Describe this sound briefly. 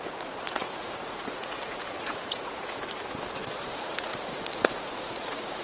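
Light rain falling in a forest.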